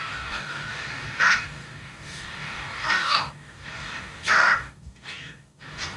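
Three short, harsh raspy bursts of noise about a second and a half apart, over a faint steady hiss.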